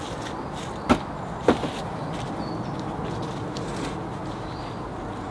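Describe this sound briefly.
Wooden knocks as a long log pole is handled and set onto a log roof frame.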